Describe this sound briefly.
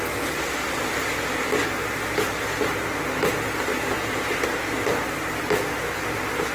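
Wooden spatula stirring grated bottle gourd cooking in ghee in a steel pan: about a dozen irregular soft knocks and scrapes of the spatula against the pan over a steady hiss, as the gourd is cooked on low heat to drive off its water.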